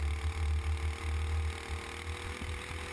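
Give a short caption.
Racing go-kart's engine running hard at speed.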